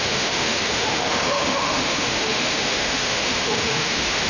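Steady, even rushing noise at a constant level, with no strokes or rhythm.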